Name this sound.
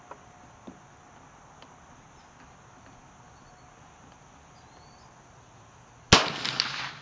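rifle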